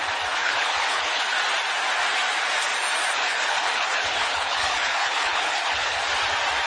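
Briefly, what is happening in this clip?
A congregation clapping together in steady, unbroken applause.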